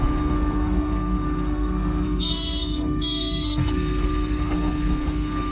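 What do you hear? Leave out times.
City bus at a stop, its engine running with a steady hum and whine.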